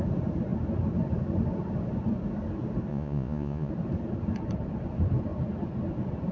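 Steady low rumble of a car driving at road speed, heard from inside the cabin: engine and tyre noise. Two faint clicks about four seconds in.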